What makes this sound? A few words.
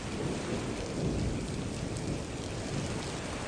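rain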